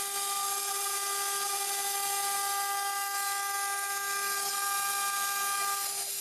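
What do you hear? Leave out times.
CNC router spindle whining at a steady high pitch over a hiss as its small bit cuts a fretwork pattern through a sheet.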